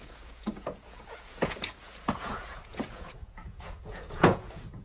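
Irregular footsteps and knocks as people climb up steps through a floor hatch and walk into the room, with the loudest thump about four seconds in.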